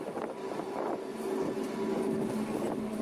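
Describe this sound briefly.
The steam rotary snowplow Xrotd 9213 and its locomotive running on the line as they approach.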